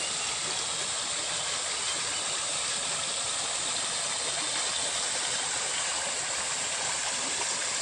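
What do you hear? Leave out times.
Water pouring steadily down a small earthen bank into a pond, a constant rushing and splashing where the inflow churns the surface.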